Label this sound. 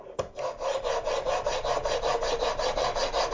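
sharpening plate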